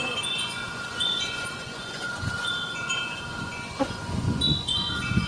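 Wind chimes ringing, several high notes sounding and overlapping in quick succession over a steady lower ringing tone. A few low, soft thumps come about four to five and a half seconds in.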